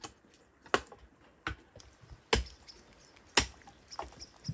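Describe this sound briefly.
Hatchet chopping wood.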